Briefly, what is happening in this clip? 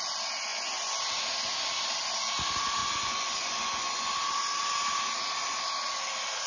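Handheld electric belt sander running steadily with a high motor whine while sanding a chamfer along the edge of a wooden board.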